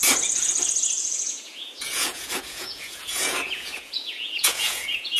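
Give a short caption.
Small birds chirping steadily in short repeated phrases, with irregular sharp scrapes and crunches of a small trowel digging into damp sand.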